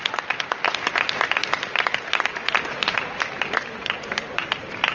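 Spectators clapping after a point is won, many separate sharp claps that thin out toward the end.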